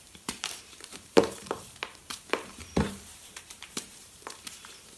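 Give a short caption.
Reformed gym chalk blocks crushed and crumbled by hand: irregular dry crunches and crumbly patter.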